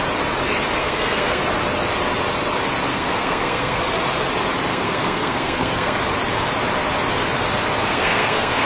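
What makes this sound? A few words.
embroidery machine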